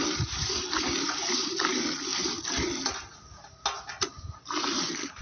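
Water buffalo being milked by hand: streams of milk squirting in quick spurts into a steel pail. The spurts stop for a second or so a little past the middle, then start again.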